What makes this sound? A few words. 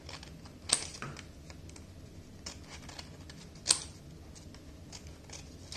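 scissors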